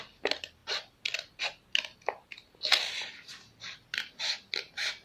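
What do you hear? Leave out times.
Scissors cutting through doubled card-sheet paper along a drawn pattern.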